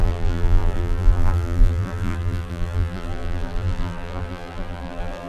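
Wind buffeting the microphone, a low uneven rumble, with a steady mechanical hum underneath that grows plainer in the second half.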